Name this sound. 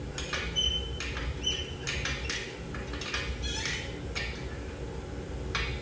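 hand tools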